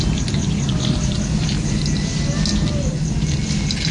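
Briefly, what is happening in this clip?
Cats crunching dry kibble from a plate.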